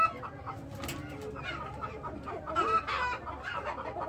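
Pheasants in an aviary calling with short clucking calls, the loudest right at the start and another loud burst about three seconds in.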